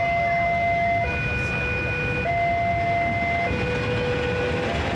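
Level-crossing warning alarm sounding a steady two-tone alternation, changing pitch about every 1.2 seconds, over the low rumble of a CC 206 diesel-electric locomotive passing close by.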